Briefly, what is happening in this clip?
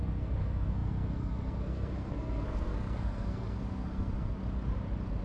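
Outdoor city ambience: a steady low rumble of traffic.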